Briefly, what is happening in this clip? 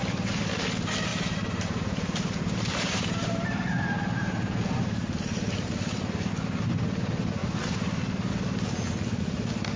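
A steady low mechanical hum.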